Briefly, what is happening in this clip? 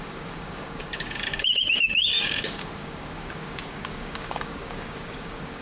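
Antique German singing bird automaton's clockwork bellows and piston whistle giving two phrases of mechanical birdsong: a short run of swooping whistled notes.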